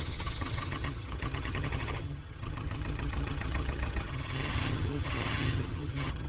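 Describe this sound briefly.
Volvo Penta TMD22 four-cylinder marine diesel (a Perkins Prima) running with a loud, rapid diesel knock, test-run right after its leaking number-3 injector was cleaned and refitted.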